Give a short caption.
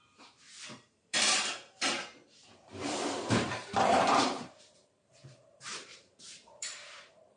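Stainless-steel utensils and vessels clattering and clinking as they are picked up and set down on a kitchen counter, in irregular bursts with pauses.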